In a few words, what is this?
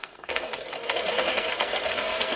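sewing machine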